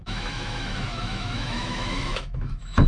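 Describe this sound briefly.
A quick run of ringing metal clinks.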